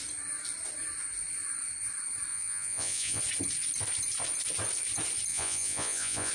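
Stone roller of a granite grinding stone crushing green peppercorns, shallots and chillies against the slab: quiet rubbing at first, then from about three seconds in a steady run of stone-on-stone knocks, about three a second.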